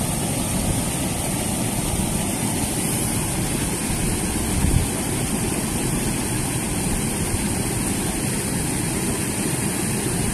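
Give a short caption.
Steady rush of river water spilling over a small concrete weir.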